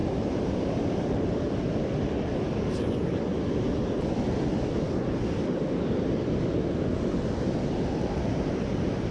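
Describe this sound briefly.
Steady rushing noise of wind buffeting the microphone, blended with the flow of a fast river running over a weir.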